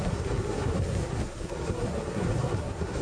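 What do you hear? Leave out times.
Steady low rumble of a car's engine and tyres heard from inside the cabin while driving, with a faint steady hum and a few brief louder hisses.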